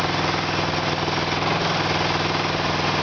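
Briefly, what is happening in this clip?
Aquatic weed harvester running steadily, its engine driving the mesh pickup conveyor that lifts floating hydrilla.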